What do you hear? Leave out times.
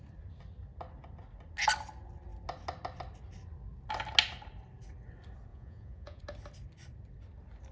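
Cockatiels giving short, sharp calls at irregular intervals.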